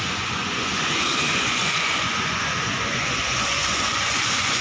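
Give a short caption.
Dense road traffic (motorcycles, cars and trucks) passing on a wet road.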